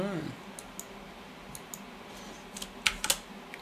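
Scattered clicks of a computer keyboard being typed on, a few at a time with a quick cluster a little after three seconds, after a man's voice briefly at the start.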